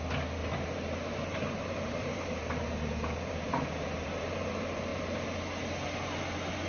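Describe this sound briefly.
Diesel engine of a Tata Hitachi crawler excavator running steadily under load while it works its boom and bucket against a stuck lorry.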